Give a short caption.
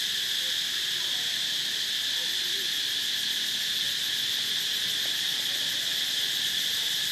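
A steady insect chorus: a continuous high-pitched drone that holds the same pitch without a break.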